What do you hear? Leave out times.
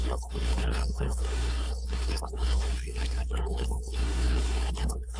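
Loud, steady electrical mains hum, with a man's preaching voice garbled and indistinct beneath it.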